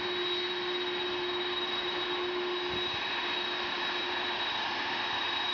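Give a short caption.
Boeing 747-400ERF freighter's four jet engines running at taxi power: a steady rushing noise carrying a high whine and a lower steady hum.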